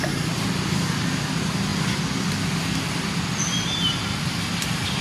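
Steady low rumble of engine-like background noise, with a couple of faint high chirps about three and a half seconds in.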